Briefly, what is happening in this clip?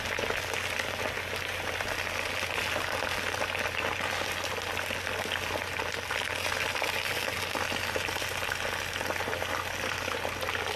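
Onions and oil frying in a hot cast-iron cauldron over a wood fire: a steady sizzle with scattered crackles and pops.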